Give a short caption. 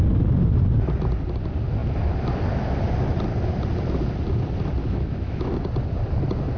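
Wind rushing over the camera microphone on a hang glider in flight.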